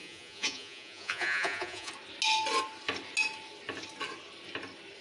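A metal spoon stirring spiced green peas and water in a pressure cooker, clinking several times against the pot's side. The loudest clink, about two and a half seconds in, leaves a brief ringing tone.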